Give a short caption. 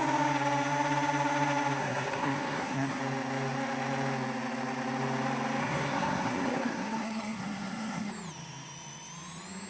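7-inch FPV quadcopter's motors and propellers whining, heard from its own onboard camera. The pitch rises and falls with the throttle.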